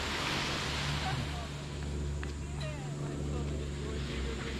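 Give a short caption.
A steady low engine drone of boats offshore over waves washing onto the beach.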